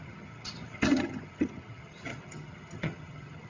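Short, sharp scratchy rustles and clicks from fingers digging through a crocheted faux loc to find the braid beneath, about six in all, the loudest about half a second in.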